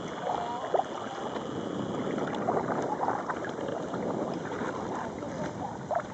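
Canoe being paddled on calm river water: steady trickling and light splashing of water around the paddle and hull, with a few soft knocks.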